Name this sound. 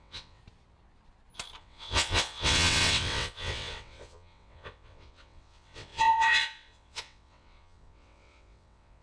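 ratchet wrench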